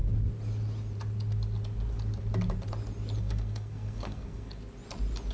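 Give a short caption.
Typing on a computer keyboard: irregular key clicks as a short command is typed, over a low hum.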